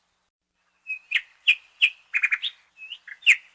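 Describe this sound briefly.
Small songbird chirping.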